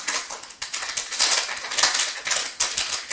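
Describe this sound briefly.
Plastic packaging crinkling and rustling in the hands as a seaweed collagen eye mask patch is taken out of its packet.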